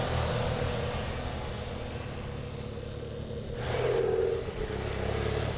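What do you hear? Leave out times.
Road vehicle engines and traffic in a series of cuts.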